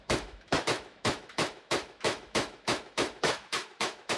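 Zastava M85 PAP 10-inch 5.56 AK-pattern pistol firing rapid semi-automatic shots, about three to four a second and evenly spaced, each shot trailing off in a short echo. The pistol is cycling with a KNS adjustable gas piston fitted.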